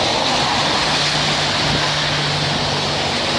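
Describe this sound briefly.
Steady rushing noise of road traffic and wind, with a faint low engine hum underneath.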